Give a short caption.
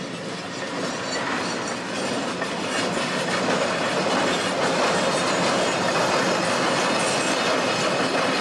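Heavy molten-iron bottle cars (torpedo cars, four trucks each) rolling slowly across a grade crossing, their wheels clacking over the rail joints, growing louder as the cars draw near.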